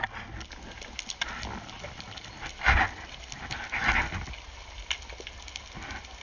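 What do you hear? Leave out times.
Underwater sound heard through a diving camera housing: a steady low rush of water, broken by several loud scraping, rustling bursts.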